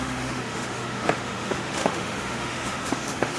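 Steady vehicle and street noise around a parked van, with several short knocks and bumps as people are bundled in through its side door. A low hum cuts off under half a second in.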